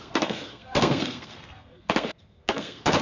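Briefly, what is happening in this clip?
Gunfire at a shooting range.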